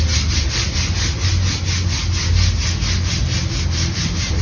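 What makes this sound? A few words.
rasping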